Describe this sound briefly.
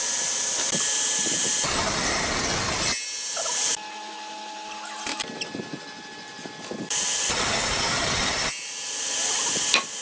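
Woodworking tools working hardwood in a series of short cuts: loud sawing and rubbing noise, some passages with a steady machine hum.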